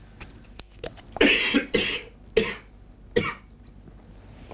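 An elderly man coughing four times in quick succession, about half a second to a second apart. Before the coughs come a few faint clicks from the plastic water bottle in his hands.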